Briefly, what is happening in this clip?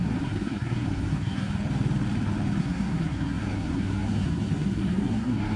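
Marine UH-1Y Venom and AH-1Z Viper helicopters running close by: the steady beat of their four-bladed rotors over the whine of the turbine engines.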